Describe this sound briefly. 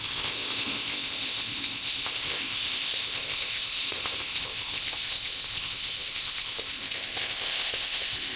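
Pieces of catfish frying in hot oil in an iron wok, a steady sizzle with the scrape and clink of a metal spatula turning and lifting them out.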